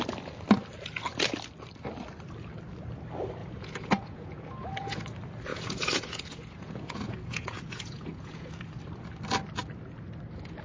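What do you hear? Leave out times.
Rubber boots squelching through wet mud and crunching over oyster shells in irregular steps, with sloshing water and sharp shell clicks.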